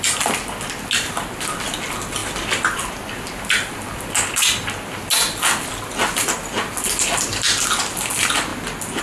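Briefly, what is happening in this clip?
Boiled shrimp peeled by hand: irregular crackles and wet clicks of shell coming away, mixed with chewing and wet mouth sounds.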